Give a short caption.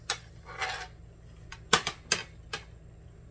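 Fork and plate clinking in a few short clicks as they are set down.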